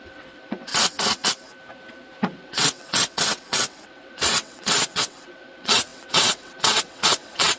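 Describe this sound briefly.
MIG welder tack- and stitch-welding thin car body sheet steel.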